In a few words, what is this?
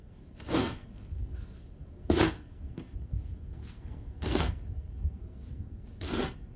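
snow shovel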